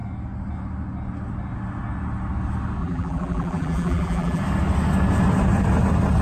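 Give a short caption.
DE10 diesel-hydraulic locomotive passing close with its engine droning, louder as it approaches. After it come the wheels of the vintage passenger coaches it hauls, rumbling on the rails.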